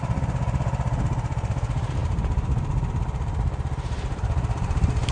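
A vehicle's engine running steadily at idle, an even fast low pulse, with a brief click near the end.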